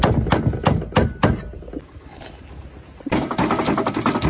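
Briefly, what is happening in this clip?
Knife slicing garlic cloves on a thick wooden chopping block.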